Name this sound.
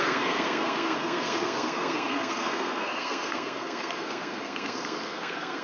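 outdoor ambience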